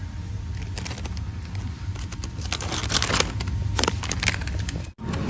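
Plastic packaging crinkling and rustling as it is handled on a shop shelf. The crinkling comes in quick clicking clusters from about two seconds in, over a steady low hum.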